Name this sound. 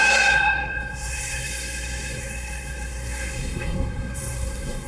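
diesel train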